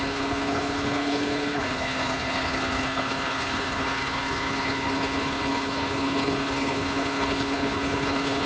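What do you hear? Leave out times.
Minardi Formula One car's Cosworth V10 heard onboard, accelerating hard with quick upshifts: the high-pitched note climbs and drops back at each change.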